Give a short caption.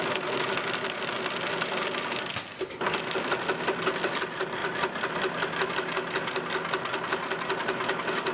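CNC channel letter bending machine running, feeding and bending an aluminium profile strip into a letter shape.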